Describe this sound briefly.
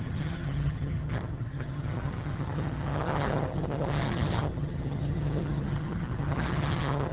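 Steady wind rushing over a helmet-mounted microphone on a moving electric ride, with road and city traffic noise beneath it.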